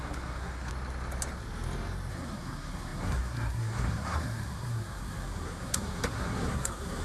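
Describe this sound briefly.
Speedboat engine running at idle, a steady low note with a few swells, as the boat creeps along at walking pace. A few light knocks sound now and then.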